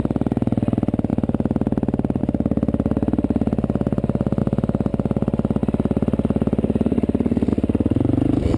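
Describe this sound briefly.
Dirt bike engine running under throttle on a rough trail, loud and continuous.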